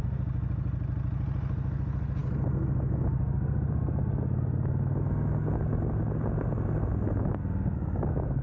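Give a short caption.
Motorcycle engine running steadily under way, its pitch shifting a little now and then.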